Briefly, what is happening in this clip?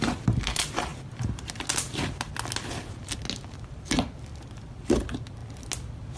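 Hands kneading and squeezing a thick white slime streaked with red and orange pigment, giving sharp crackling clicks and pops.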